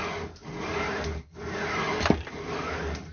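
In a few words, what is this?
mitre saw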